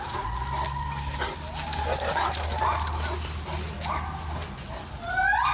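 High-pitched animal calls from the gibbon enclosure with the Newfoundland dogs at the fence: long held whining notes, with a louder rising swoop near the end.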